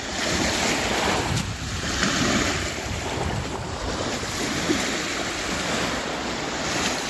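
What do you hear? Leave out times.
Small sea waves washing up a sandy beach and drawing back.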